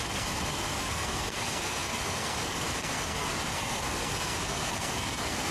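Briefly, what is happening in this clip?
A flood-swollen river rushing through rapids: a loud, steady wash of churning muddy whitewater.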